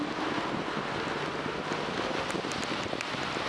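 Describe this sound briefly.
Heavy rain over a steady hiss of rain, wind and wet road, with many sharp taps of raindrops striking the bike-mounted camera.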